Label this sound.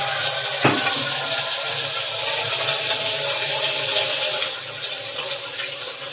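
water tap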